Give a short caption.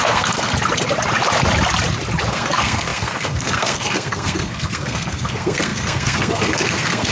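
Small waves lapping and trickling against the floats of a bamboo raft, a soft watery wash that comes and goes.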